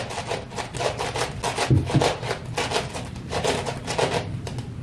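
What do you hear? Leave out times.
A plastic speedcube turned rapidly by hand during a solve: a fast, uneven stream of clicks and clacks as its layers snap round.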